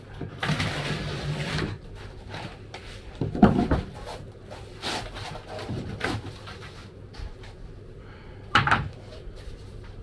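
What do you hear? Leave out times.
Utility knife drawn through a sheet of self-adhesive polyethylene foam along a spirit level.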